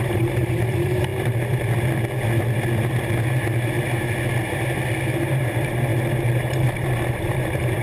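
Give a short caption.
Legends race car's four-cylinder Yamaha motorcycle engine running hard at racing speed, heard from inside the cockpit. The sound is loud and steady, with only small rises and falls in pitch as the car goes around the dirt oval.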